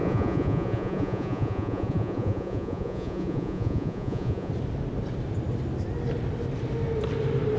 Brussels, Belgium - Listening in the Palais de Justice
Balcony inside the building, a nice listening situation. I simply placed 2 omni-directional Naiant X-X mics perhaps 2 feet apart on the balcony, and listened to how the peoples' footsteps - as they passed below - excited the resonances of the very echoey space.
België - Belgique - Belgien, European Union, 20 June, ~13:00